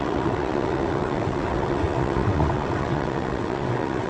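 Steady road and engine noise inside the cabin of a moving car: an even rumble and hiss with no sudden events.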